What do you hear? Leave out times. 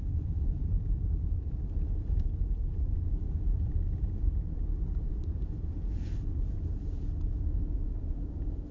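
Car interior rumble while driving on snow-covered roads.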